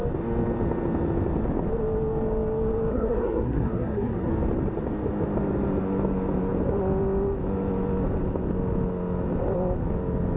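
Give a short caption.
Motorcycle engine pulling away and accelerating.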